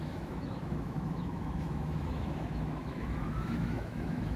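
Steady road-traffic rumble, with a distant emergency-vehicle siren starting to wail about halfway through, its pitch slowly rising.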